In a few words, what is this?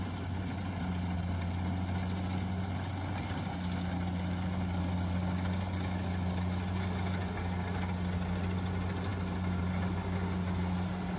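combine harvester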